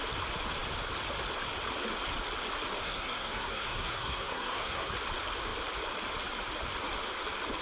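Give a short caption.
Shallow woodland brook babbling steadily over stones and small riffles, an even rushing hiss.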